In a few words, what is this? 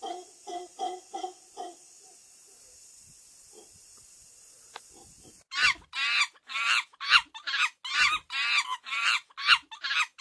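chicken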